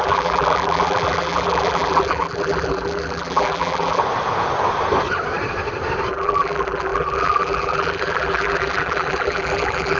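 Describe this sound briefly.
Electric motor and gearbox of a Traxxas Summit radio-controlled truck whining, its pitch rising and falling again and again with the throttle, over a rough rumble of the tyres rolling across a metal footbridge.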